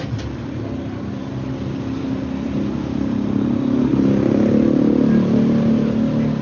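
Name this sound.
vehicle engine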